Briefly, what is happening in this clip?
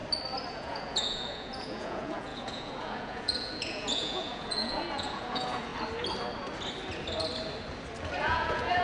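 Handball game in a reverberant sports hall.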